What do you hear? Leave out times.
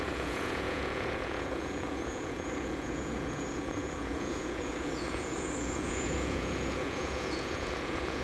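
Honda scooter's single-cylinder four-stroke engine running steadily at low cruising speed, with wind and tyre noise, heard from the rider's seat.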